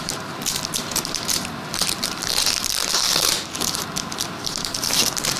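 Foil wrapper of a Marvel Eternals trading-card pack being torn open and crinkled by hand: sharp crackling throughout, with a longer tear lasting about a second, some two seconds in.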